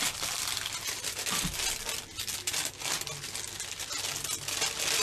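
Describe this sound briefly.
Small plastic bags of diamond painting drills rustling and crinkling as they are handled and sorted, in uneven bursts.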